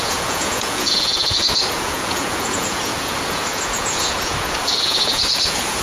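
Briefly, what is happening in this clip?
Blue tit chicks calling.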